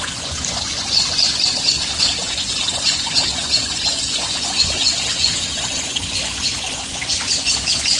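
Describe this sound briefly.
Water trickling steadily into a garden pond.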